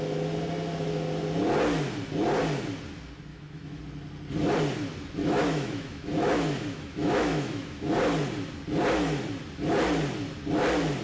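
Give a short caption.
2015 Yamaha YZF-R1's crossplane inline-four, breathing through an Arrow Competition 3/4 exhaust with direct piping and a Race-Tech titanium silencer in place of the stock catalyst box and muffler, revved in neutral in quick repeated throttle blips.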